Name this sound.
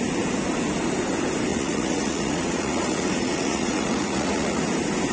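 freight train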